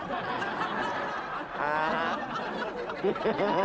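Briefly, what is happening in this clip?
A woman laughing.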